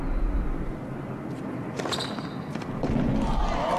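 Tennis ball being struck and bouncing during a rally on a hard court: a sharp pop about two seconds in, then two more close together near three seconds, over faint stadium background.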